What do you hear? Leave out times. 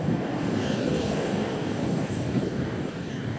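Riding a motor scooter in traffic: wind buffets the microphone over the scooter's engine and the road noise.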